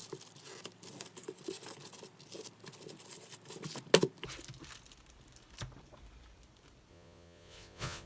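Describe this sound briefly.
Textbook pages turned by hand.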